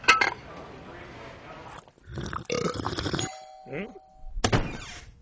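A person's short non-word vocal sounds and a questioning "hm?", with a sharp click just after the start and a brief steady tone in the middle.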